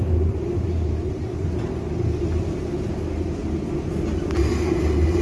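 Cabin sound of an FGC series 115 electric multiple unit running: a steady low rumble with a hum from the running gear and traction equipment. A brighter rushing noise grows louder about four and a half seconds in.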